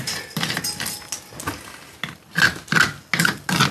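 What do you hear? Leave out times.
Irregular sharp knocks, taps and scrapes of a steel trowel picking loose mortar out of the joints of an old stone wall.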